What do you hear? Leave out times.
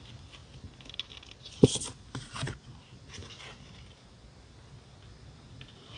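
Crinkling and rustling of paper and plastic packaging and sticker sheets being handled, with scattered light taps and clicks.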